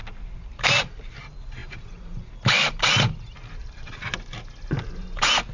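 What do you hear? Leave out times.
Cordless drill driving screws into wooden strips, in several short runs.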